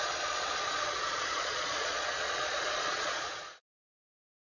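Handheld hair dryer blowing steadily, cutting off suddenly near the end.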